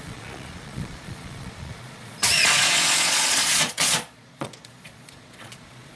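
A handheld power tool runs in one steady burst of about a second and a half, starting a little past two seconds in, followed at once by two brief bursts. Light knocks and clicks from handling follow.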